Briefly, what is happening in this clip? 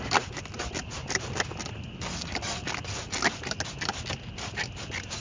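Hand trigger spray bottle squirting degreaser onto tractor axle and hub parts in rapid, repeated short spritzes.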